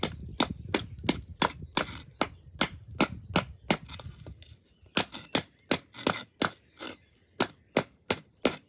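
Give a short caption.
A ceramic kitchen knife being driven into hard wood, blow after blow.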